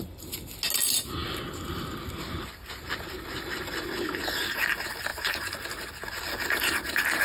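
A stirring rod scraping round a resin mixing cup as fine glitter is stirred into epoxy resin. A faint, steady scraping, with a sharper clink about half a second in.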